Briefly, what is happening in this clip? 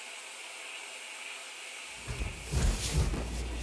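A faint steady hiss.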